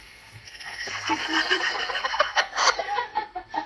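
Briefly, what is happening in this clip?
People laughing in quick repeated bursts, in two stretches.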